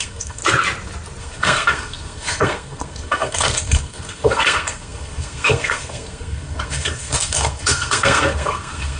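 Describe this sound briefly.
Kitchen clatter: a metal ladle and dishes clinking and knocking against a stainless steel soup pot in irregular strikes.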